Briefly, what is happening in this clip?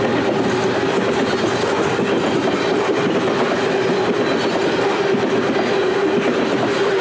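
Coal hopper cars of a freight train rolling past close by, a steady rumble and clatter of steel wheels over the rail joints, with a steady ringing tone from the wheels on the rail.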